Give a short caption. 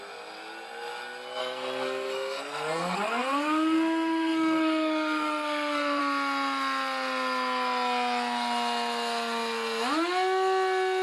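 CNC router spindle whine with a 6 mm end mill milling a light-metal plate.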